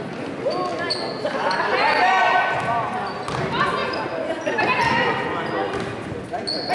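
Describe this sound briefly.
Basketball dribbled on a hardwood gym floor during a youth game, with players and spectators shouting over it, all in a large, echoing gymnasium.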